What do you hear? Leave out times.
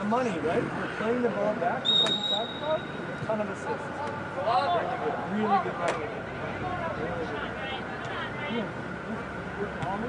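Scattered, indistinct shouts and calls from players and sideline voices during a youth soccer match, several voices overlapping.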